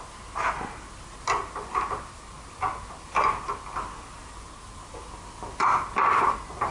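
A small spanner working on a cab door's hinge bolts: a few short, irregular clicks and scrapes of metal, two louder ones about five and a half seconds in.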